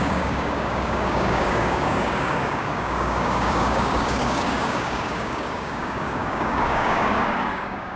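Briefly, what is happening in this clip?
Highway traffic ambience: a steady stream of vehicles passing.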